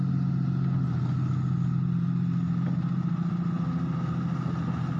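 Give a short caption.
Komatsu hydraulic excavator's diesel engine running steadily under hydraulic load while the arm and bucket dig mud to free the bogged machine.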